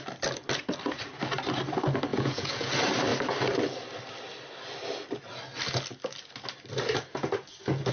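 Cardboard packaging being handled: a printed sleeve slid off a box and a moulded pulp insert lifted out, with rustling, scraping and light knocks. A longer stretch of rubbing comes about two and a half seconds in, and the handling grows sparser towards the end.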